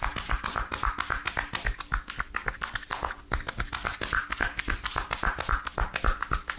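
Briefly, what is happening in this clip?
Hands rapidly and rhythmically tapping a person's shoulder through clothing, in percussive tapotement massage.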